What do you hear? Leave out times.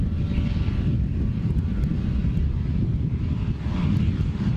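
Ultralight aircraft engines and propellers droning as the planes fly low past, with the engine pitch rising and falling. A heavy low rumble of wind on the microphone lies under them.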